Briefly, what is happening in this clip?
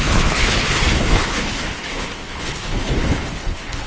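Wind buffeting the microphone in gusts.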